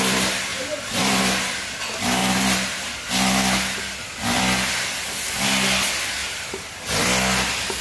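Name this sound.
gas burner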